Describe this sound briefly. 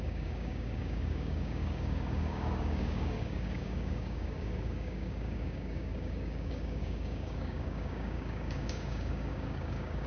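Water sloshing and splashing, with a few louder splashes, over a steady low rumble.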